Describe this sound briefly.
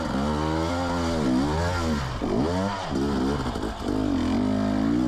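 KTM 250 EXC two-stroke enduro motorcycle engine revving up and down over and over.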